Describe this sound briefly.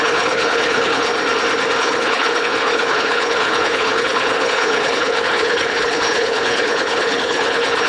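Metal lathe taking a 25-thousandths cut along the outside diameter of a cast iron Durabar pulley blank.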